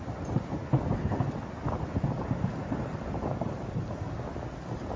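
Volcanic eruption: a lava fountain giving a low, continuous rumble with dense, irregular crackling pops.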